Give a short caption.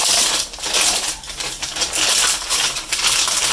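Clear plastic bag crinkling and rustling in irregular bursts as it is pulled off a mini desktop PC.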